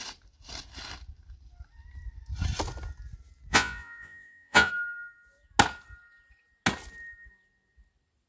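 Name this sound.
metal strikes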